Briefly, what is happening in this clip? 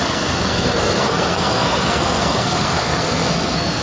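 Model freight train, a diesel locomotive hauling hopper wagons, running along the layout track.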